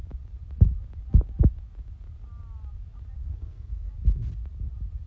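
Low rumbling handling noise with dull thumps and knocks from hands working ribbon yarn against a tabletop: three knocks about a second in and another past four seconds.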